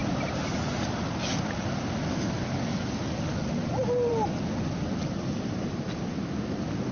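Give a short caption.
Ocean surf breaking steadily on the beach, with wind buffeting the microphone.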